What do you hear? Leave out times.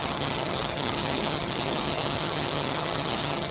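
Steady outdoor background: a constant low hum under an even haze of noise.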